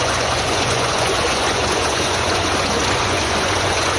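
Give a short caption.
Shallow rocky stream running and splashing over stones and small riffles, a steady rush of water.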